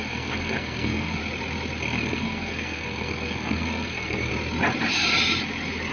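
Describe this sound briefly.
JCB 3DX backhoe loader's diesel engine running steadily as the backhoe digs and swings its bucket.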